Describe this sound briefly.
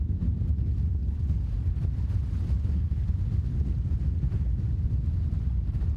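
Wind buffeting the microphone as a loud, steady low rumble, with small waves washing onto a sandy shore beneath it.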